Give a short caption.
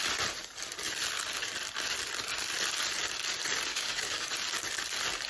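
A plastic shopping bag being waved rapidly back and forth as a fan, crinkling and flapping with each stroke.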